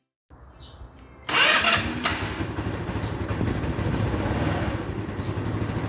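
SYM Jet Power 125 scooter engine being started: a short quieter stretch, then the engine catches about a second in and settles into a steady idle. It is being run to idle right after a fresh engine oil change.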